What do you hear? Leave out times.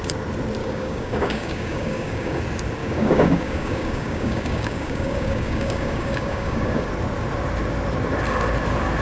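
Inside a Stadler FLIRT passenger train on the move.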